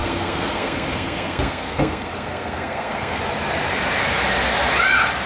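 Steady low rumble of background noise, with two sharp knocks about one and a half and two seconds in, and a brief high squeak near the end.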